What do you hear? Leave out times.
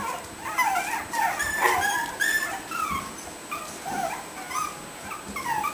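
Several puppies whimpering and yipping in many short, overlapping high squeaks that bend in pitch.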